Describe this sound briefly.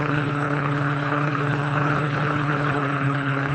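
Quadcopter's electric motors and propellers running in flight, picked up by the onboard camera: a steady hum with a hiss of airflow.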